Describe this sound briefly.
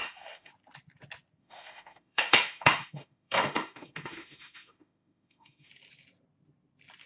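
Handling a metal Upper Deck hockey card tin: a run of sharp clatters and knocks as the tin is opened and the card packs are taken out and set down.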